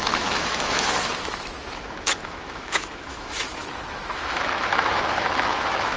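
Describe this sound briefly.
Two swells of rushing noise.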